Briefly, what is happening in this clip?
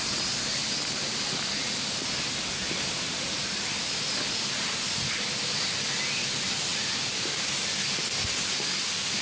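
Outdoor ambience while walking on brick paving: footsteps.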